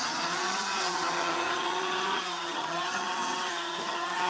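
Carving chainsaw's two-stroke engine running, its pitch slowly rising and falling as the carver works it over the wooden sculpture.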